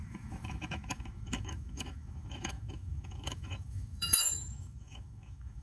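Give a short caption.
Ratchet socket wrench clicking in short runs as a nut is tightened on a bolt through a wooden batten.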